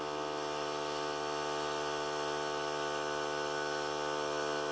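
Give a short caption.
Pneumatic brad nailer firing: a few light knocks.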